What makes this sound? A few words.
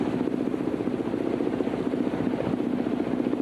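boat wake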